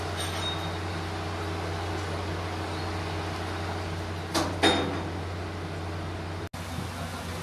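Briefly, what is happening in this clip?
Steady low engine hum on a ferry's vehicle deck.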